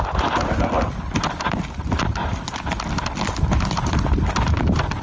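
Rapid running footsteps thudding and crunching downhill over a conifer-forest floor of needles and dead twigs.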